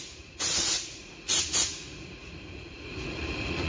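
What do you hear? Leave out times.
Hissing jets of pressurized gas from a nozzle.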